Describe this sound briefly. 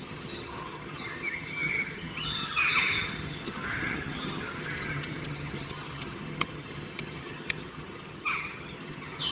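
Woodland birdsong: several small birds singing and calling, with short chirps and trills scattered throughout over a soft outdoor hiss.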